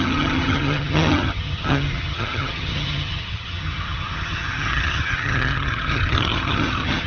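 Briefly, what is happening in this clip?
A 2013 Suzuki RM-Z450's four-stroke single-cylinder engine under hard riding, its pitch rising and falling with throttle and gear changes, as heard from the rider's onboard camera.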